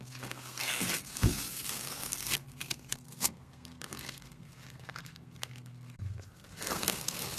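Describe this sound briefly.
Green painter's masking tape being peeled off the edge of a freshly sprayed bed-liner coating, tearing and crackling in irregular pulls.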